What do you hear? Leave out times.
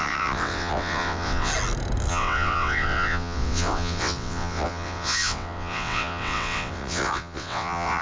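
Steady rush of water with a low hum under it, and scattered sharp knocks and clatter as a plastic cooler lid is handled and a skipjack herring is dropped in and unhooked.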